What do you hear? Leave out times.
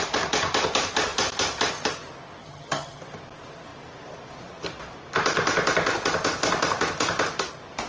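Plunger-style manual food chopper being pumped down on nuts.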